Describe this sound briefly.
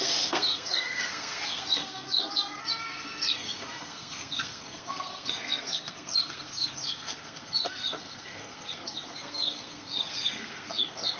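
Chickens clucking with chicks peeping, many short high chirps throughout and several longer arching calls. A few sharp knocks break in.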